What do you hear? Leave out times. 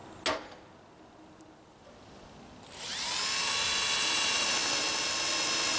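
Handheld power drill with a 1/8-inch titanium-plated bit drilling a pilot hole for a screw through the metal collar of a chimney rain cap.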